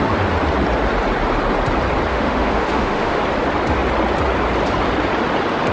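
Shallow river water rushing over boulders in a riffle: a steady rush, starting to fade near the end.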